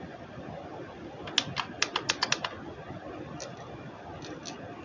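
Volume knob of a Sony Xplod car stereo head unit clicking under the fingers as it is turned and pressed: a quick run of about eight clicks, then a few fainter ones. The control works only intermittently.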